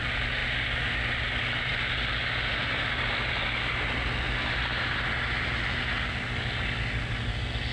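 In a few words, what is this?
engine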